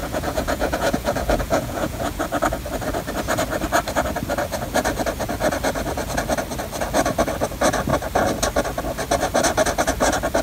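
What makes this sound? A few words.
marker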